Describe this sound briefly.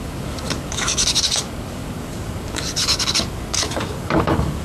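Short strokes of sandpaper rubbing on a small laser-cut wooden model part, in several quick bursts, among many sharp clicks of wooden pieces being handled and tapped.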